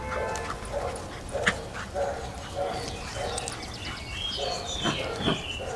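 Dogs at play barking in a run of short, repeated yaps, with higher squeaky yelps about four and a half seconds in.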